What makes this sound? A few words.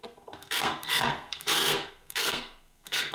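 drill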